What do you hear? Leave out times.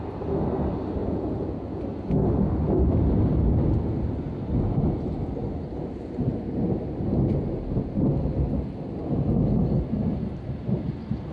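Thunder from a thunderstorm.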